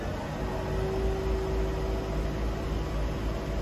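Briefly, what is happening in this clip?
1994 Mercedes-Benz E320's 3.2-litre straight-six cold-started.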